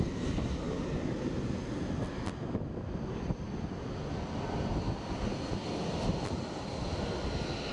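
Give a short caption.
F-35C Lightning II's jet engine running on the carrier deck as the jet taxis after an arrested landing: a loud, steady rush of jet noise with a high whine over it.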